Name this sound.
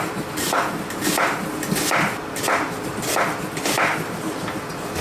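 knife chopping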